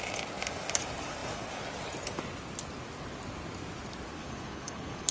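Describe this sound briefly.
Wood campfire crackling, with scattered sharp pops.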